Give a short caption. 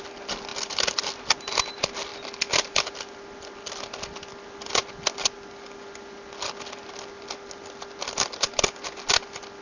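Plastic puzzle cube being turned quickly by hand: runs of sharp clicking layer turns, broken by short pauses between move sequences.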